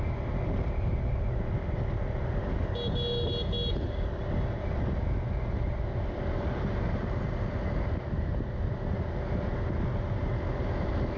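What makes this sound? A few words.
traffic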